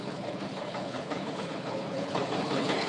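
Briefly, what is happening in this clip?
Kiddie bumper car ride running: steady mechanical noise of the small cars moving over the concrete pad.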